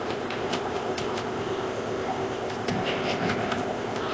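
Light, irregular ticks and taps as a small ink pad is dabbed against a 3D-printed TPU rubber stamp on an acrylic block, with one sharper click near the end. A faint steady hum runs underneath.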